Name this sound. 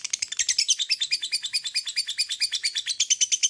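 lovebird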